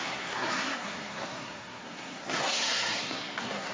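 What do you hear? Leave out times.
Ice hockey play on the rink: skate blades scraping the ice and sticks clattering.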